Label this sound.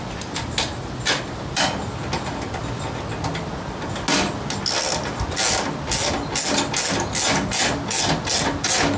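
ratchet wrench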